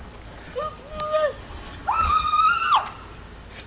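A high-pitched voice making two wordless cries: a short one about a second in, then a longer, higher one about two seconds in that lasts about a second.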